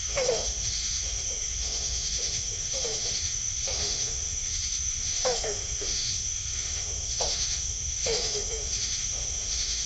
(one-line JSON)
{"title": "Downe, NJ, USA - Summer chorus compilation", "date": "2016-07-30 22:00:00", "description": "Cicadas, katydids and green frogs highlight this one-evening compilation of field recordings collected at a wildlife management area.", "latitude": "39.32", "longitude": "-75.07", "altitude": "25", "timezone": "America/New_York"}